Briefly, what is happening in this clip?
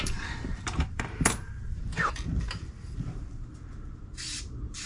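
Hand tools and steel brake hardware clinking and tapping against each other at a truck's front brake caliper bracket: a run of sharp metallic clinks.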